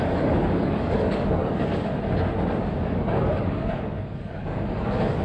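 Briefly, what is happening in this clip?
Stripped car body dragged over a dirt and gravel yard on a cable: steady scraping and grinding of metal on the ground with many knocks and rattles, easing off briefly a few times, over the running of the towing off-road machine.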